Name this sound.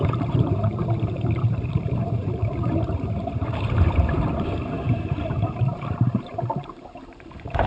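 scuba bubbles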